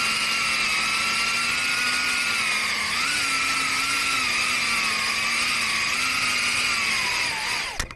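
BetaFPV Pavo30 cinewhoop's 3800 KV brushless motors and ducted propellers whining steadily in flight, the pitch wavering with throttle. Near the end the pitch sags, a single sharp knock sounds, and the whine cuts out.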